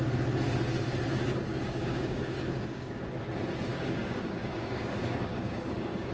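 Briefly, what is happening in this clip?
EMD F40PH diesel locomotive's engine running with a steady low drone as it pushes a commuter train away, along with the train's rumble on the rails.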